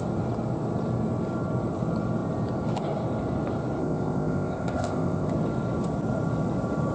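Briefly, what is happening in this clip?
Steady low rumble of outdoor industrial waterfront ambience, with a faint steady hum over it and a few faint ticks.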